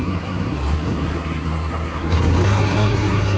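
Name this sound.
tractor engine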